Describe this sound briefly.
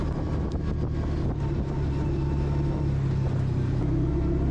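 Side-by-side UTV engine running steadily, its note shifting a little.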